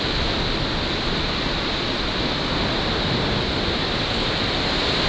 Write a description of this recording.
Standing on the edge of the cave, Sound of the waves